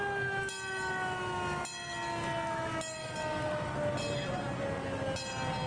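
A siren tone held steadily while its pitch falls slowly and evenly, like a mechanical siren winding down. Sharp clicks sound about once every second over it.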